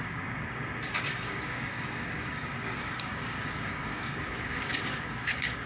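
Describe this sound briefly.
Computer mouse clicking a few times over a steady hiss.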